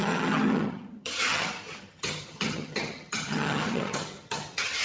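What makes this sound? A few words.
hammer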